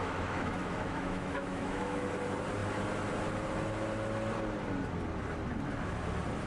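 Mitsubishi diesel engine of a medium bus running under way, heard inside the cabin over steady road and tyre noise. The engine tone climbs slightly from about one and a half seconds in, then drops away a little after halfway.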